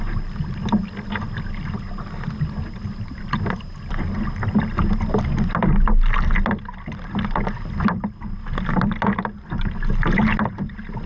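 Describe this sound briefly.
Sea kayak paddling: the paddle blades dip and splash, and water slaps against the hull over a steady low rumble of wind and water.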